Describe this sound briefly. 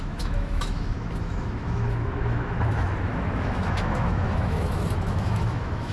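Street traffic: cars passing with a steady low rumble.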